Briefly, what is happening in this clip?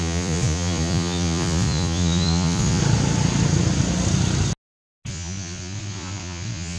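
Steady outdoor background noise: a low rumble with a thin high drone over it and a couple of brief faint chirps.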